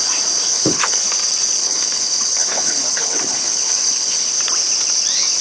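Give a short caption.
Steady, high-pitched chorus of insects buzzing without a break.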